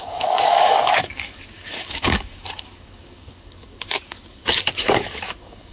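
Sizzix Big Shot manual die-cutting machine being cranked, its rollers pressing a stack of plates and cardstock shims through with a rough grinding sound for about a second and a half. Then come sharp clacks and paper rustling as the stiff cardstock shims and embossing plates are handled and taken off, with the loudest knocks a little after one and a half seconds in and near the end.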